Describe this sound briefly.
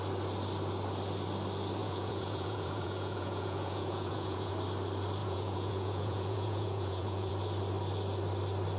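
A borewell drilling rig runs with a loud, steady low drone under a constant rushing hiss of water and air blowing out of the bore, the sign that the drilling has struck water.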